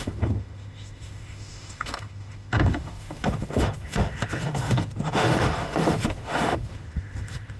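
Handling noise: a cluster of irregular knocks, taps and rubbing from about two and a half seconds in, lasting about four seconds.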